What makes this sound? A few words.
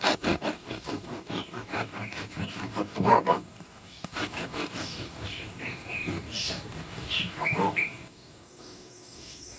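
bread knife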